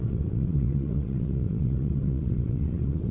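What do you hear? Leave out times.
Steady low rumble of airflow and engines inside the cabin of a Boeing 737-800 in flight.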